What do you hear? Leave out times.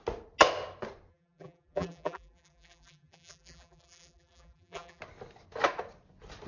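Hard plastic clacks and knocks from a toy Captain America shield dart blaster being handled and loaded with foam darts: about a dozen sharp, irregular strokes.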